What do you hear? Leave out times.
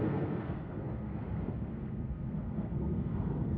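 Formation of four twin-engine Sukhoi jet fighters flying over, a loud continuous jet roar whose pitch bands sweep as the formation passes.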